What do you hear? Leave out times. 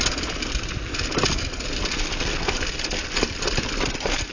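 Mountain bike descending fast on a dirt and rock trail: tyres rolling and crunching over the gravel, the bike rattling over bumps, and wind buffeting the action camera's microphone.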